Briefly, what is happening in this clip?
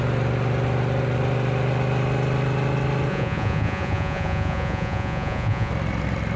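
Triumph Speed Twin 900's parallel-twin engine running under way, heard from the rider's seat.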